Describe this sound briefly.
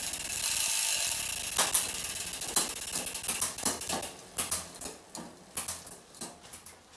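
Mountain bike drivetrain turned by hand on a work stand: the chain runs over the cassette and rear derailleur while the rear hub's freehub buzzes with fast ratchet clicks, working in freshly applied chain lube.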